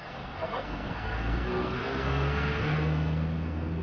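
A motor vehicle's engine running close by on the road, over a rush of traffic noise. It grows louder toward the middle and its hum steps up in pitch.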